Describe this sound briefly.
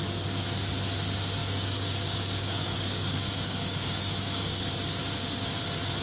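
Biesse Rover C6 CNC machining centre routing a wooden workpiece: steady machine noise of the spindle and cutting, with a low hum and a steady whine.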